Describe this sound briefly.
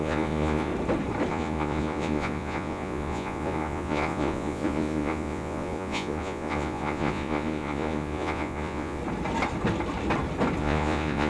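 Narrow gauge steam train running along the track: a steady, loud rumble of wheels on the rails with scattered clicks from the rail joints.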